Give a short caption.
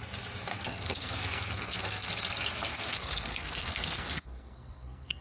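Chicken pieces sizzling and crackling as they deep-fry in hot oil in a pan.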